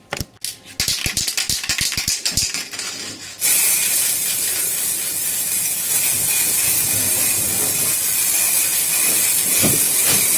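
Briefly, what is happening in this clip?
Aerosol spray-paint can.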